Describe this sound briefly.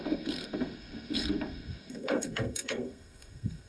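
Ratchet wrench clicking in short, irregular runs as it backs off the nut that clamps the crank handle and friction brake on a Wood-Mizer LX25 sawmill's head lift.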